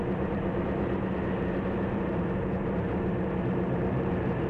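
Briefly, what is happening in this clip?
Race pickup truck's engine running steadily at low speed, heard from inside the cab; the engine note steps down slightly late on.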